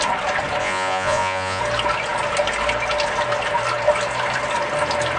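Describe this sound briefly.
Water poured from a plastic jug into a Grainfather's stainless steel grain basket, splashing onto the perforated plate and draining through.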